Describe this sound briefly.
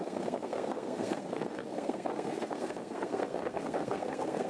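Oxy-acetylene cutting torch working on rusty plow steel: a steady rushing hiss of the flame, with a continual crackle from the hot metal and sparks.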